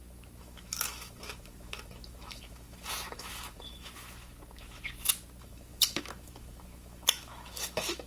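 Crab legs being eaten close to the microphone: wet chewing and lip smacks with scattered sharp clicks and crunches of crab shell, several separate bursts a second or so apart.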